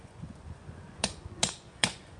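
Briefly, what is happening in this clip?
Batoning: a hatchet head striking the spine of a knife blade driven into a stick, metal on metal.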